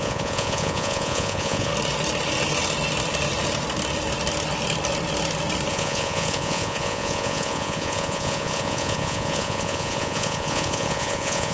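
Covered pot of rice boiling on a stove burner: a steady hiss with fine bubbling under the glass lid.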